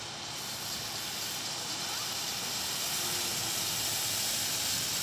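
Iveco Urbanway 12 city bus approaching along the street, its engine and tyre noise growing steadily louder.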